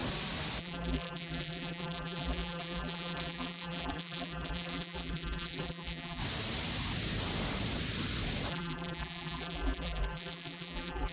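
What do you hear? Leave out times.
Boeing C-17 Globemaster III's turbofan engines and slipstream heard from inside the cargo bay with the paratroop door open: a loud, steady roar and rushing hiss with a thin high whine.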